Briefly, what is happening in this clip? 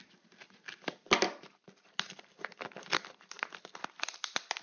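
Small scissors snipping a few separate times at a paper mailing envelope.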